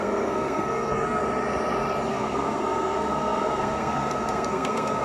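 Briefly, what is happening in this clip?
Kirby Tradition upright vacuum cleaner running over carpet with a steady, high motor whine.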